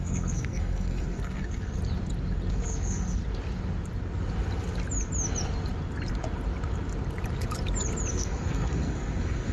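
Steady rush of moving water and splashing as a hooked brown trout is played at the surface. A small bird calls four times, each a quick run of three short falling notes, about every two to three seconds.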